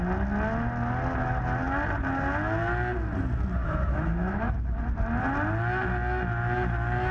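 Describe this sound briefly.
A drift car's engine heard onboard, revving hard through a run of drifts.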